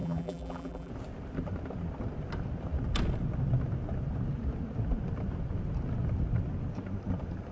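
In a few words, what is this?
rain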